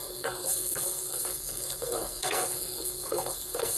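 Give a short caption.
Diced pumpkin frying in hot oil in a non-stick pan with a faint sizzle, stirred with a wooden spatula that knocks and scrapes against the pan in irregular clicks.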